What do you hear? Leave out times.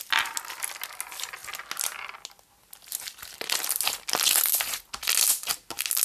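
Thick white fluffy slime with small clay bits being stretched, pressed and spread by hand.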